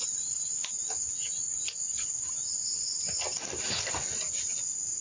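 A steady high-pitched chorus of insects, the loudest sound throughout, over a few light clicks and scrapes of a screwdriver prying at the plastic housing of a small chainsaw.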